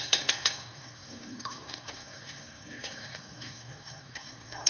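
Small metal ritual utensils clinking, about six quick sharp clinks at the start and a few softer ones later, over crickets chirping steadily.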